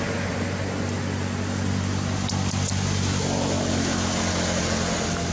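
A motor running steadily with a low, even hum. Three quick sharp clicks come about two and a half seconds in.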